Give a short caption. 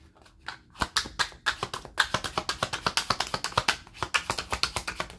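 An oracle card deck being shuffled by hand, overhand style.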